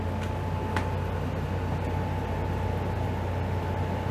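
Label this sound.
mechanical drone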